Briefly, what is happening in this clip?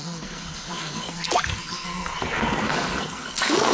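Kayak paddle strokes.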